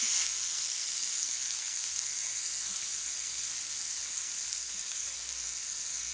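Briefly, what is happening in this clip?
Oncom and chillies sizzling in a frying pan as a wooden spatula stirs them, just after water has been added to the hot pan.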